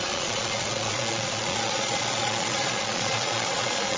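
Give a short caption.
Table saw running with its blade cutting into a square wood blank that a cordless drill spins against it in a jig, shaving the blank into a 20 mm round rod. The noise is steady.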